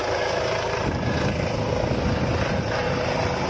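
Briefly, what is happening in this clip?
Light helicopter with a ducted fenestron tail rotor flying low and descending to land.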